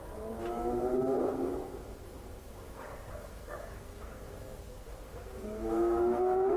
Harar, Harargué, Éthiopie - Djib
Djib means Hyena in amharic.
This recording is devided in four parts.
The three first ones are taken from the window of the hotel tewodros, facing the empty lot/waste land (middle of the night, people and spring/sewer). at night hyenas are wandering in the city and shout, sometimes, lough, rarely. it was not possible to catch all of it in one recording. but those 4 are from the same night and certainly same group of hyenas. The last one was taken in the really late night (rooster, locusts) from outside the hotel. they don't laugh so often...